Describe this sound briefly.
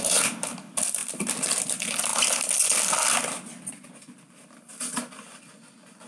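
Foil trading-card packs crinkling as they are pulled from the box and handled.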